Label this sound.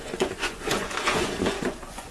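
cardboard box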